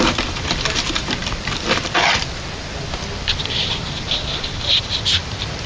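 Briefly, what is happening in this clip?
Crackly rustling of fern fronds being pushed aside by hand.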